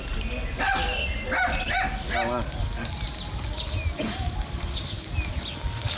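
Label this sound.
fowl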